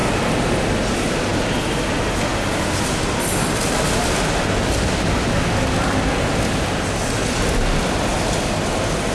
Hbf Bremen - main station, hall ambience
Bremen main stattion, great hall ambience on a Sunday evening
(Sony PCM D50, DPA4060)
Bremen, Germany, September 2014